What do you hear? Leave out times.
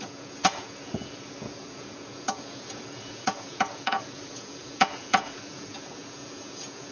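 Hand hammer striking a red-hot golok (machete) blade on a small steel anvil.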